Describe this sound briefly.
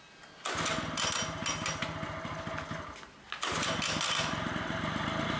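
Yamaha ET900 portable generator pull-started with its recoil starter: a few ragged pulls and sputters.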